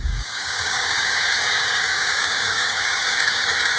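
Model steam train running along the track: a steady, even hiss with no clear rhythm.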